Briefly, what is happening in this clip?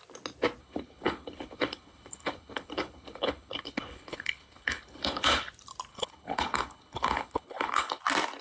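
Dry chalk being bitten and chewed close to the microphone: many sharp, irregular crunches.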